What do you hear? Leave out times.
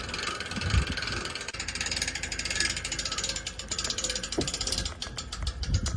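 Hand-cranked boat trailer winch ratcheting continuously as it is wound, its pawl clicking rapidly while it draws the boat up onto the trailer.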